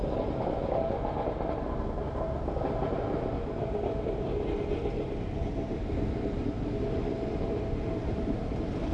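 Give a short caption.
A train running, heard as a steady rumble with a held humming tone.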